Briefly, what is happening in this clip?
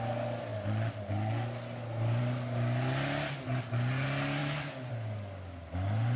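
An off-road 4x4's engine revving under load as it works through rough ground.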